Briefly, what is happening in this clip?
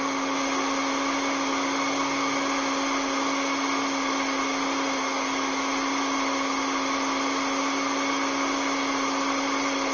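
Electric countertop blender running at one steady speed, a loud constant motor whine, blending egg, lemon juice and a little oil into mayonnaise.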